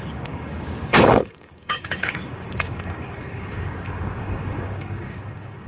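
A perfume aerosol can heated in a fire bursts with one loud bang about a second in, followed by a few scattered clicks.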